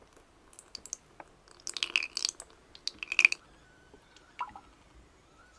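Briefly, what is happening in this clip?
Water poured into a glass of rhubarb cordial to dilute it.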